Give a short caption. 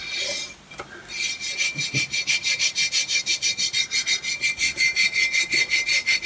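Hands rubbing fast back and forth over a paper napkin laid on a glass bottle, pressing the napkin flat.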